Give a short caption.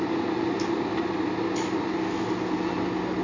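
JCB backhoe loader's diesel engine running steadily under working load, with about six sharp metallic clinks scattered through it.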